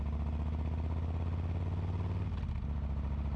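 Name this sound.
motorcycle engine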